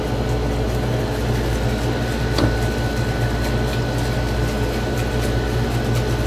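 A steady low machine hum with a few faint steady tones over it. A single faint click comes about two and a half seconds in.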